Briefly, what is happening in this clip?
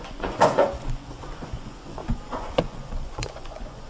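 Mobility scooter moving over uneven stone flagstones, with irregular knocks and rattles as it bumps along, a few heavier thuds, and a low rumble under them.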